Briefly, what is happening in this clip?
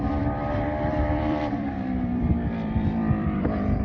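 Turbocharged Yamaha FJ1200 inline-four motorcycle engine in a formula libre race car, running hard on track and heard from trackside.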